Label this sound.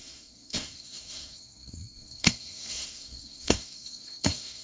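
machete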